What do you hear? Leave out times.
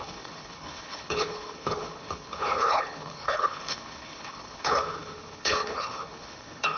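A metal cooking utensil scraping and knocking against a wok while egg and tomato are stirred, over the sizzle of frying. The knocks come irregularly, many of them leaving a brief ringing tone from the pan.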